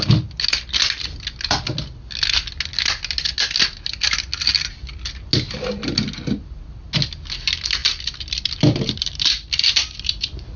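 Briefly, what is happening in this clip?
Hard plastic parts of a DX Super ToQ-Oh combining robot toy clicking, clacking and snapping as it is taken apart into its toy trains.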